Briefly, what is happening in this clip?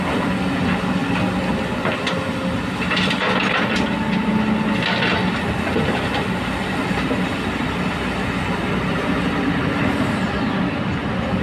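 Komatsu PC200 and Kobelco hydraulic excavators digging, their diesel engines running with a steady hum. Occasional sharp metallic clanks and knocks come from the buckets working rock and earth.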